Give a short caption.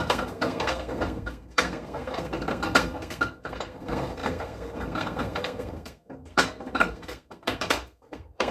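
Hand-worked barrel-reaming bench: the chain feed and crank mechanism clicking and rattling steadily as a reamer is drawn through a rifle barrel's bore, stopping briefly a few times.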